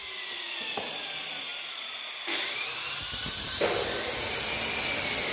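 Handheld angle grinder with a cutting disc, its motor whine falling as it coasts with the trigger released. About two and a half seconds in it spins up again with a rising whine, and from about four seconds the disc bites into a ceramic tile, adding a harsh grinding rasp.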